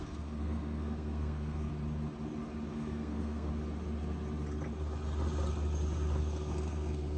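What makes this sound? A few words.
chairlift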